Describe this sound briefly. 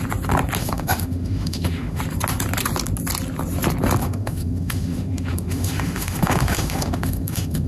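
Clear plastic photocard binder sleeves crinkling and rustling as the pages are turned one after another.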